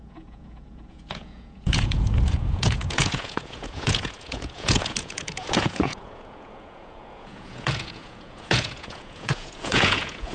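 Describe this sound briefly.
A large bushcraft knife made from an old file shaving curls down a dry wooden stick to make a feather stick.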